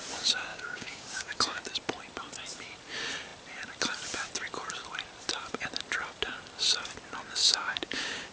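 A man whispering close to the microphone, breathy and hushed, with sharp hissing consonants.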